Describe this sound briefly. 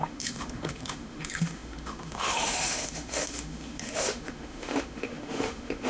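Chewing of crispy breaded fried jumbo shrimp: a steady run of small crunches.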